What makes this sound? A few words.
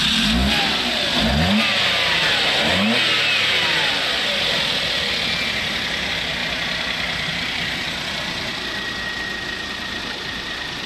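car engine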